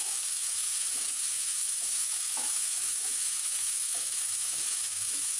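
Chopped onion, green chilli, garlic and ginger sizzling steadily in hot oil in a nonstick pan. A plastic slotted spatula stirs them, scraping across the pan a few times.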